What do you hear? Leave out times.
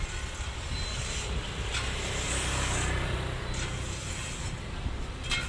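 Heavy diesel road-building machinery running with a steady low rumble, with scattered metallic clanks and knocks.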